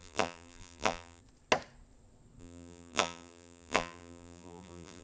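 Bamboo being chopped with a blade: five sharp blows, the first three about two-thirds of a second apart, then a pause of about a second and a half and two more.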